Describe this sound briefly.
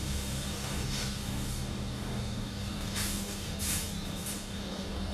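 Several short soft swishes of judogi cloth and bare feet shuffling on the tatami as the judoka rise and walk, over a steady low electrical hum.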